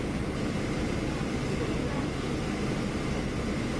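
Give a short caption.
Steady cabin hum heard inside a NABI 40-foot low-floor diesel transit bus that is idling while stopped.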